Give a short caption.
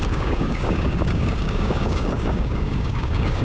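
Wind rushing over the microphone, mixed with the rumble and crunch of a Sur-Ron electric dirt bike's tyres rolling down a steep dirt and gravel slope.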